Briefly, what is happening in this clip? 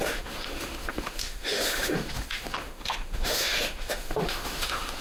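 Close-miked eating of a whole chili-sauced chicken: meat and skin pulled apart by gloved hands, with irregular crackly bites and chewing.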